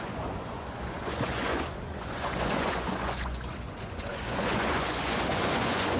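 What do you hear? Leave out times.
Small sea waves breaking and washing up over the sand at the water's edge.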